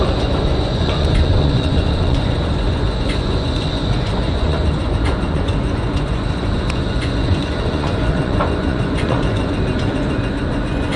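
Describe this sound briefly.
Bombardier E-class tram rolling slowly over curved track and points, a steady rumble of wheels on rail with scattered small clicks.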